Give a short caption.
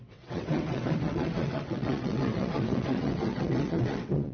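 Hand saw cutting through thick XPS foam insulation board with quick, continuous strokes. The sawing comes in four long runs.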